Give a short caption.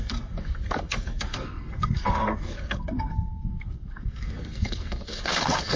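Irregular knocks and taps of handling in a wooden boat.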